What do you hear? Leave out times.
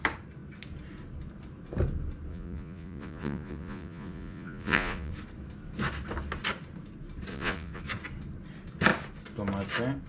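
Kitchen knife slicing a tomato on a plastic cutting board: scattered, irregular knocks of the blade meeting the board, about a dozen, over a steady low hum.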